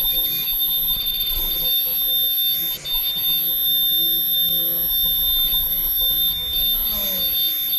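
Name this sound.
mask machine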